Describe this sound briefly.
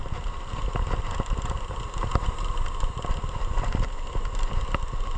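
Motorcycle engine running steadily under a loud, even low rumble, with a steady hum and light rattling clicks.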